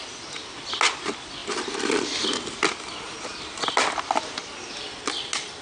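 Sharp plastic clicks and knocks as the snap-lock clips of a plastic food box are unlatched and its lid is taken off, the loudest a little over half a second in. Dry cat kibble rattles softly in the box in between.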